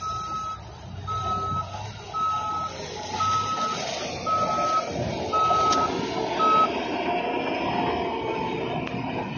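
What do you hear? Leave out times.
Sugarcane harvester and the tractor hauling its cane trailer running in the field: a steady machine din.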